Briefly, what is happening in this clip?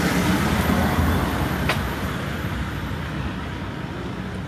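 A road vehicle passing by.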